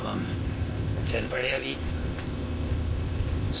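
Shuttle bus driving, its engine and road rumble heard from inside the cabin, with brief voices speaking over it.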